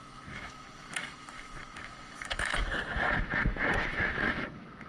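Jet ski engine idling steadily. About two and a half seconds in, a loud stretch of irregular knocking and rustling lasts about two seconds.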